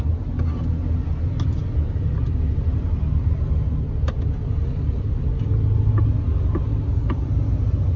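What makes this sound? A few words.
road traffic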